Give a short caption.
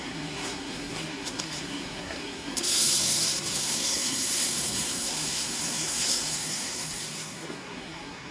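Wood lathe running with a steady motor hum.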